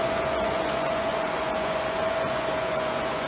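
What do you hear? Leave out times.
Steady background hiss with a constant mid-pitched tone running through it, even and unchanging, with no distinct strokes standing out.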